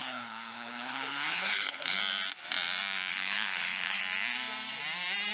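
Small motocross bike engine revving as it is ridden on a dirt track, its pitch rising and falling with the throttle, with a brief drop about two and a half seconds in.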